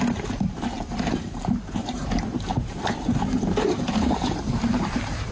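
A horse eating a mixed feed of muesli and carrot from a manger: chewing with irregular knocks about once or twice a second.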